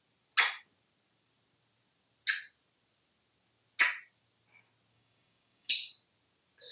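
African grey parrot calling: four short, sharp calls spaced about one and a half to two seconds apart, then a longer, more varied vocalization near the end.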